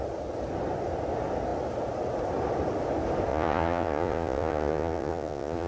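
A steady rumbling noise that swells slightly about halfway through.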